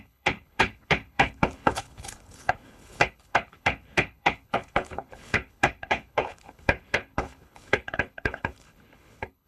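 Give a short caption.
Woodblock carver's chisel cutting into a printing block.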